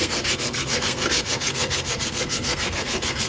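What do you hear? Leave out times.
Hand-sanding a carved mahogany knife handle with a folded piece of sandpaper.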